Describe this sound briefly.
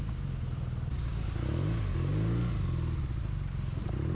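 BMW motorcycle's boxer-twin engine heard from the rider's seat, pulling away and running through the gears: its pitch rises and drops several times as it accelerates and shifts, over a steady rush of wind and road noise.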